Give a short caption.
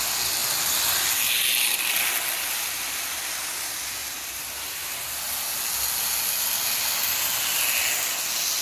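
Lionel postwar O scale toy train, a steam-type locomotive's electric motor and the cars' wheels running on three-rail track, making a steady high rushing whir.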